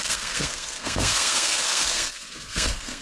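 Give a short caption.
Food frying in a pan.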